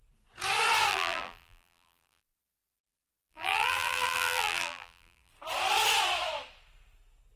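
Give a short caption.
African elephant trumpeting.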